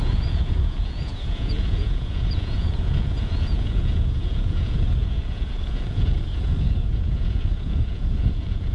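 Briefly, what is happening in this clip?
Wind buffeting the microphone with a constant, gusty low rumble.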